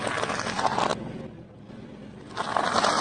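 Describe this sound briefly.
Car tyre rolling over a pile of dry spiral pasta on concrete, crunching and crackling as the pieces break. A short stretch of crunching first.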